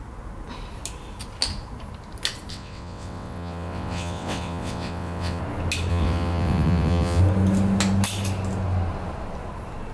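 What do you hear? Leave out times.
Scattered sharp metallic clicks and clinks of hand wrenches, a ratcheting wrench and an open-end wrench, loosening the top nut on the rod of an old rear shock absorber so its top hat, bump stop and dust cover can come off.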